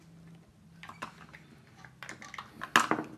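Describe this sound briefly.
Small plastic toys and a clear plastic wrapper handled on a tabletop: faint taps and clicks.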